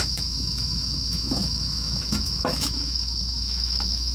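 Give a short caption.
Crickets chirring in one steady, unbroken high-pitched trill.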